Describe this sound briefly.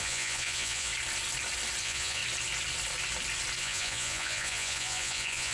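Whole tilapia deep-frying in a wok of bubbling oil: a steady crackling sizzle.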